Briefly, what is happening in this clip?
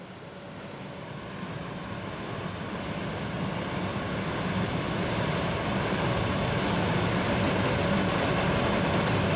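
Rushing, splashing water from large Archimedean screw pumps turning, water spilling off their flights, fading in gradually and growing louder.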